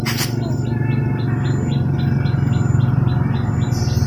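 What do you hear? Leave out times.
A steady low mechanical hum, like a motor running, that swells and eases off. Birds chirp over it.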